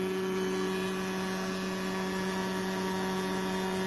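CompAir L90 oil-injected rotary screw air compressor running under load at 7.5 bar, a loud steady hum that holds one pitch throughout.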